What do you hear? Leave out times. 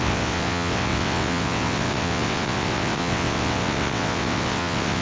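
The San Marcos River rushing steadily over a low weir into white-water rapids.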